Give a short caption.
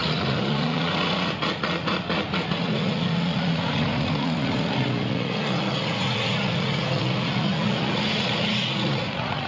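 Demolition derby cars' engines revving up and down over and over as they ram each other.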